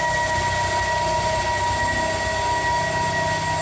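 Small electric motors spinning the propellers on an ultralight's wings: a steady whine of several even tones over a low rumble and hiss.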